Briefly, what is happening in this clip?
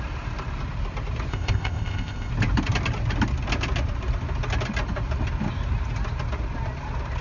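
Bus engine running as the bus drives over a rough gravel road, with a steady low rumble and many rattles and knocks from the body jolting over the stones.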